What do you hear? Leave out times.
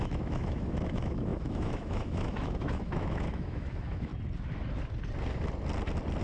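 Wind buffeting the microphone of a mountain bike's handlebar camera on a fast descent, with the knobby tyres crunching over loose gravel and stones and the bike rattling on the rough trail.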